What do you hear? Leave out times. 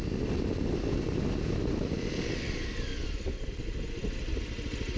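Motorcycle engine running at low road speed with steady wind rush.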